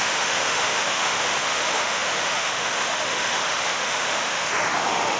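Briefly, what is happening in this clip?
Waterfall cascading over bare rock slabs: a steady rush of white water.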